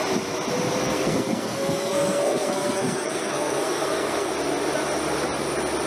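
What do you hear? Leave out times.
A distant engine running steadily.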